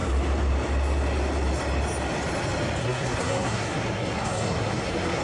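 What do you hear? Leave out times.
Freight train crossing a level crossing at close range.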